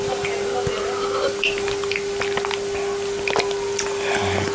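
A person sipping and swallowing a whey protein shake from a plastic shaker bottle, then tasting it with small, quiet mouth and lip clicks. A faint steady hum runs underneath.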